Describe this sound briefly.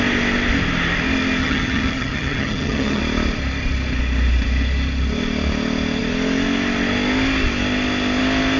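Dirt bike engine running while riding a dirt track, its pitch rising and falling repeatedly with the throttle, with a few short sharp knocks.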